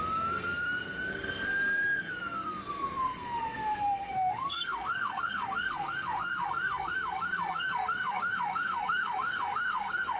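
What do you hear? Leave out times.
UK police van siren cycling through its tones: a brief fast warble, a slow rising and falling wail.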